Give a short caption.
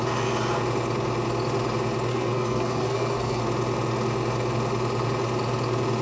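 Film projector running steadily, its motor hum and rapid shutter clatter unchanging throughout.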